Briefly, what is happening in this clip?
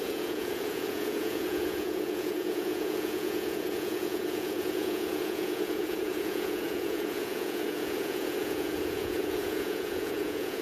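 1/16-scale RC model tanks driving: a steady, even whirring hum from their electric drive motors and gearboxes, with the noise of the tracks rolling over gravel.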